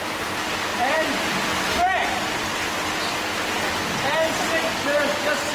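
Steady rush of water in a large indoor filming tank, with voices calling out over it a few times.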